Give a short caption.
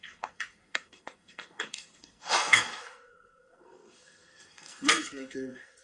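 Cats meowing.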